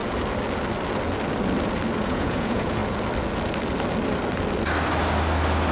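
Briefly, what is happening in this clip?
Steady rushing noise of rain and floodwater flowing over a road.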